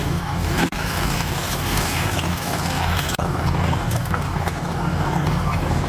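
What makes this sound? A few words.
pouring liquid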